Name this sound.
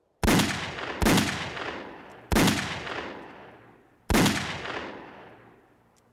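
gunshot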